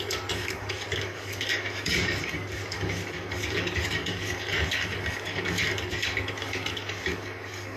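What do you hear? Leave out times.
Scattered metallic clicks and clinks of a steel pipe and pliers being handled while the pipe is fitted into a hand-operated grease pump.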